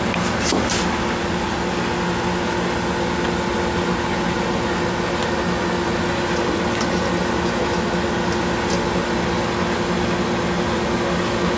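A steady low mechanical hum with a few constant tones, and a couple of sharp clicks about half a second in.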